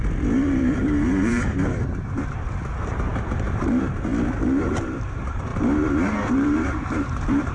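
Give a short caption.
Enduro motorcycle engine revving up and down over and over as the bike is ridden.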